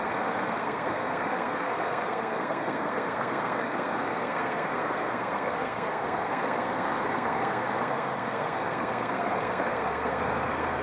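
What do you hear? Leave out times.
Propane hand torch burning with a steady hiss while it heats an aluminum boat hull to melt an aluminum brazing rod into a pinhole leak.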